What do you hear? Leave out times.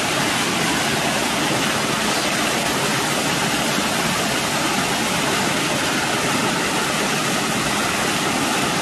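Running water rushing steadily and evenly, the sound of a stream or small waterfall.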